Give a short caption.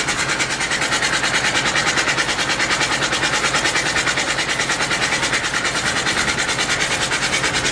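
1916 Waterloo steam traction engine running, its steam engine chugging in a steady, even rhythm with mechanical clatter.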